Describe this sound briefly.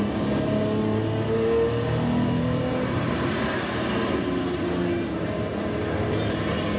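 Ferrari 250 GT SWB's 3-litre Colombo V12 running and revving as the car is driven, its pitch rising and falling with the revs. It is heard from a film played over the loudspeakers of a large hall.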